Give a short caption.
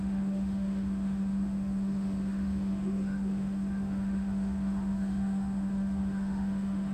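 Steady low mechanical hum: one unchanging tone, with a low rumble beneath.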